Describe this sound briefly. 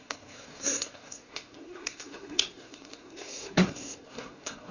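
Close-up eating sounds of a person eating rice and curry with the fingers: chewing and mouth sounds with frequent small clicks of fingers and food against the plate.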